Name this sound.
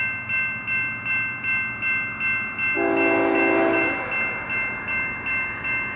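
crossing bell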